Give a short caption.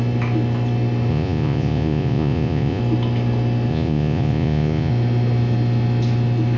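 Steady electrical hum of aquarium equipment, an air pump or filter, with a strong low tone and several higher steady tones.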